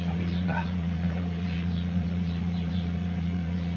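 Steady low mechanical hum of a running motor, with faint scattered light clicks over it.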